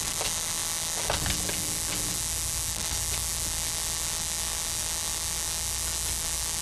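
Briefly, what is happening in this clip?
Audio cables and plugs being twisted, pulled out and pushed back in: bursts of crackling, scratchy handling noise.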